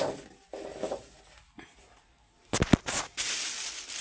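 A couple of sharp knocks a little past the middle, then a thin plastic bag rustling and crinkling as a hand rummages in it for potatoes.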